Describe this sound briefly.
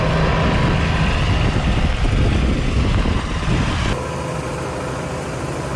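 Farm machinery engine running steadily while fertiliser is spread, its sound changing abruptly several times.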